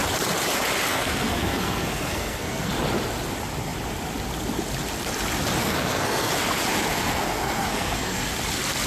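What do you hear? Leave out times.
Small sea waves washing in over rocks and onto a pebble shore.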